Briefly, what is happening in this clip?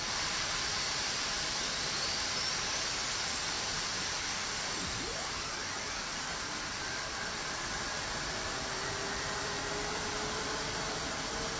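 F-16 jet engine running on a ground test stand.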